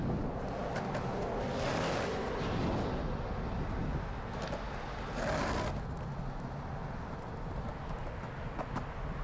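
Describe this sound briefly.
Longboard wheels rolling over a concrete sidewalk, a steady rumble with clicks as they cross the slab joints.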